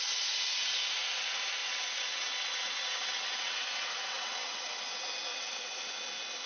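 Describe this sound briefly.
CSB-150F fiber laser cutter cutting 1 mm SPCC cold-rolled steel sheet: a steady hiss of assist gas jetting from the cutting nozzle as it burns through the metal, with several steady high whining tones over it.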